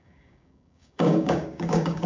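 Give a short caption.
A white IKEA flat-pack coffee table being handled and set in place.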